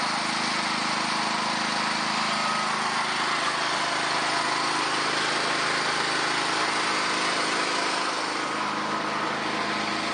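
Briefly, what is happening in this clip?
Elitech BES 6500 EM petrol generator's single-cylinder four-stroke engine running at a steady, constant speed.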